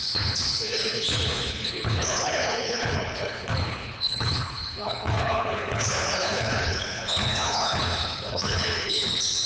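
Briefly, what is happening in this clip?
Basketball dribbled on a hardwood gym floor, a run of bounces, with sneakers squeaking and players calling out in a large gym.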